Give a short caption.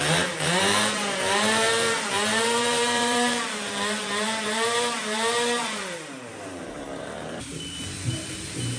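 Small gas-powered RC car engine driving a racing belt sander, revved in quick repeated throttle blips.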